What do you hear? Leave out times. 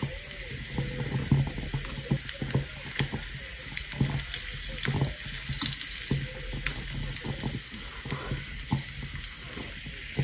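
Meat sizzling steadily on a small tabletop grill, with frequent small clicks and taps of chopsticks and utensils through it.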